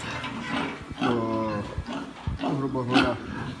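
A sow grunting: two drawn-out, low grunts, one about a second in and another near the three-second mark.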